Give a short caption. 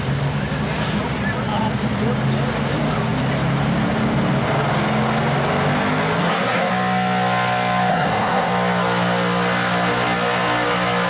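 Square-body Chevrolet pickup's engine pulling a weight-transfer sled in a stock truck pull.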